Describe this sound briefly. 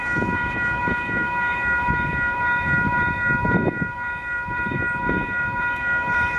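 DSG diesel shunting locomotive running as it creeps through the yard.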